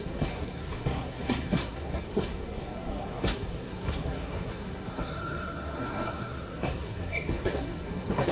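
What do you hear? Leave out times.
A moving passenger train heard from aboard: a steady rumble of the coaches with irregular clicks as the wheels pass over rail joints.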